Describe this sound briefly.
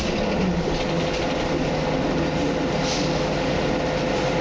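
Cabin sound of a 2003 Orion VII bus with a Detroit Diesel Series 50 engine under way: steady engine and road rumble with a constant whine.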